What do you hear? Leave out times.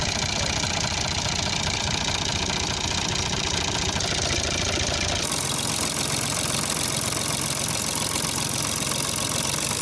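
Fiat 480 Special tractor's three-cylinder diesel engine running steadily under load as the rear tyres dig into the soil.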